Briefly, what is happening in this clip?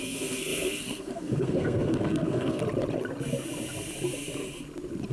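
Scuba diver breathing through a regulator underwater: a short hiss of each inhale through the demand valve.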